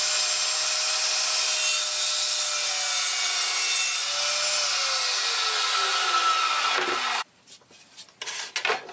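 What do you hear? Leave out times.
Benchtop table saw running and ripping half-inch plywood, a steady motor-and-blade whine that dips slightly each time the blade takes the wood.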